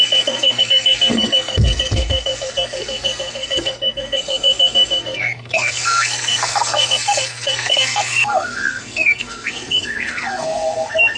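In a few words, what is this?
alarm clock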